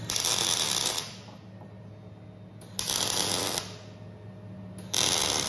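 Arc welding: three short tack welds, each under a second, fixing a conveyor roller's end plate and shaft in place before it is welded round. Each tack is a burst of crackling, over a steady low hum.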